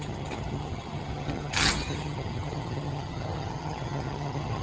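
Steady low rumble of an idling diesel truck engine, with a short burst of hiss about one and a half seconds in.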